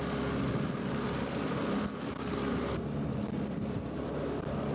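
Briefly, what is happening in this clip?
Boat engine running steadily, with wind on the microphone and water rushing past.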